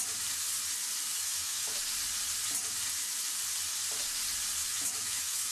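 Hot tempering oil with mustard seeds and curry leaves sizzling steadily in a frying pan around freshly added ground horse gram chutney paste; an even hiss.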